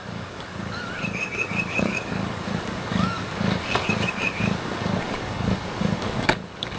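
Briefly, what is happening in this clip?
A mother cat purring, a low even pulsing, close by among her newborn kittens.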